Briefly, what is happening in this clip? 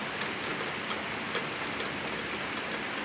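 Heavy downpour: a steady hiss of rain with many sharp raindrop ticks scattered through it.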